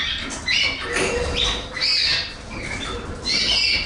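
Caged canaries chirping: a handful of short, high calls in quick succession, with brief pauses between them.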